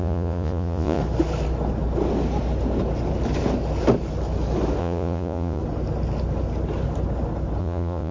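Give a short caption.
Fishing boat's engine running steadily with a low, even hum, under wind and wave noise.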